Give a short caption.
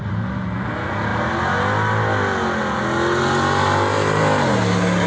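Two drag cars running at full throttle down the strip, one a cammed, bolt-on LT1 5.7-litre V8 fourth-generation Camaro Z28 on a 150-shot of nitrous. Their engine notes climb and step down at gear changes.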